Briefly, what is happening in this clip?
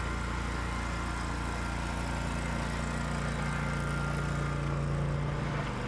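Ventrac SSV sidewalk snow vehicle's engine running steadily while clearing snow.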